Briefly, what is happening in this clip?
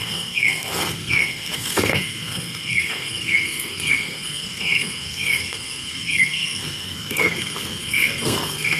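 Night insect chorus: steady high-pitched trilling of crickets.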